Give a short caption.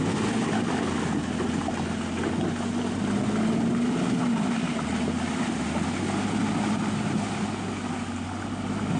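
A lifted 4x4's engine running hard under load as it drives through deep mud and water, its tyres churning and splashing.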